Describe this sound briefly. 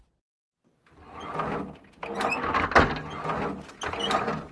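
Two short clicks.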